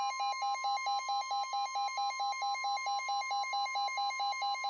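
Midland NOAA weather radio sounding a severe thunderstorm warning alert: a rapid pulsing beep, about five a second, over a steady high alarm tone.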